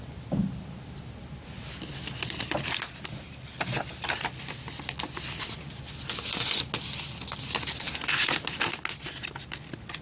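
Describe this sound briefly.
A sheet of paper being folded and creased by hand.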